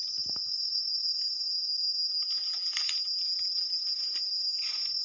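A steady high-pitched drone of insects, with a few faint clicks and rustles now and then.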